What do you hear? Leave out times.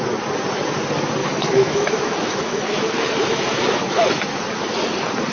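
Insects droning in one steady, thin, high-pitched tone.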